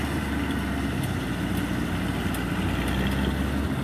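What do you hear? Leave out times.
Yanmar YH850 rice combine harvester's diesel engine running steadily while it harvests.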